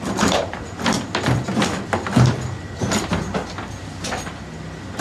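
Foosball play on a wooden table: about eight sharp knocks and thuds at uneven spacing as the plastic figures on steel rods strike the ball and the rods are shoved and spun against the table sides.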